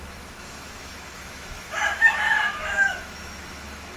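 A rooster crowing once, starting about two seconds in and lasting just over a second, over a faint steady low hum.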